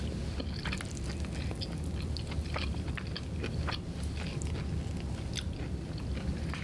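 Close-miked chewing of noodles, with small wet clicks and smacks scattered through, over a low steady hum.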